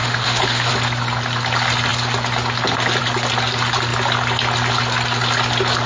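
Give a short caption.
Colormaq 15 kg top-loading washing machine filling with water for the rinse while its basket spins down: water gushing into the tub over a steady low hum. The inflow is used to help brake the spinning basket.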